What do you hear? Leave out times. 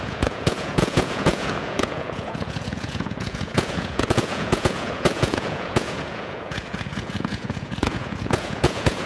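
Aerial fireworks going off in a continuous barrage.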